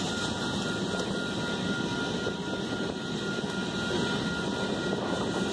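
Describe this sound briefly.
Long freight train of covered hopper cars rolling past, a steady rumble and clatter of wheels on the rails.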